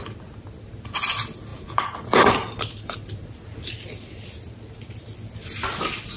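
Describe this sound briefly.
Small plastic containers handled and tapped, with glitter and small beads shaken out onto slime in a glass tray. Scattered light clicks and clinks.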